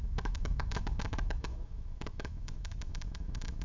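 Falcon 9 rocket's first-stage engines heard from afar: a deep rumble with rapid, irregular crackling.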